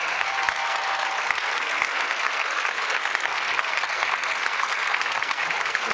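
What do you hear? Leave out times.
Large audience applauding steadily and loudly throughout.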